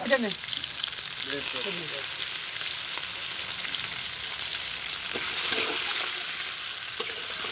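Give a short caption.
Food sizzling and frying on a hot pan.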